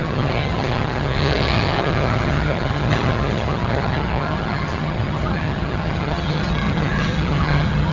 新大慶黃昏市場, Taichung City - walking in the Evening market
walking in the Evening market, Traffic sound